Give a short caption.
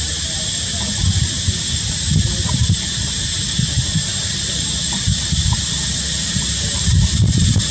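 Steady forest insect chorus, a continuous high hiss with one held high tone, broken by irregular low thumps and rumbles several times.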